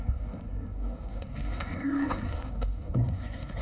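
Clear plastic shrink wrap crinkling as it is cut with a knife and pulled off a card-deck box, with a sharp knock about three seconds in and a smaller one about a second later.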